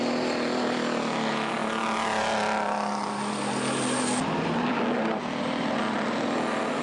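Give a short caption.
Big-rig racing trucks' diesel engines running hard as several trucks pass close by on the track, the engine pitch sweeping with each pass.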